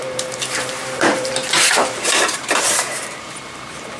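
A sharp click about a second in as the glue stick is put down, then a few brief rustles of a sheet of white paper being picked up and laid over a glued cardboard spine.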